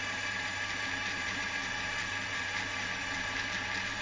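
Metal lathe running steadily with a strip of sandpaper held against the spinning mouthpiece stem: an even motor hum under a steady hiss.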